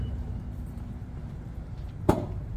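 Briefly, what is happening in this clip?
Bombardier BiLevel commuter train standing at the platform with a steady low rumble.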